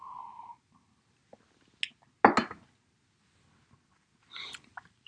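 Mostly quiet room tone of a home voice recording, broken by one sharp click about two seconds in. Near the end comes a soft intake of breath and small mouth clicks.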